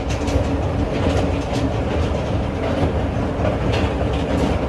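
Amusement rides running: a steady low mechanical rumble with faint, irregular clicks over it.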